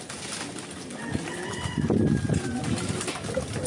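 Racing pigeons cooing as they feed at a grain trough, with light ticking of beaks pecking grain and one louder burst about two seconds in.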